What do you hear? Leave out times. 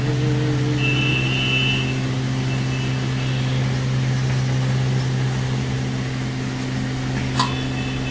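Steady low electric-motor hum.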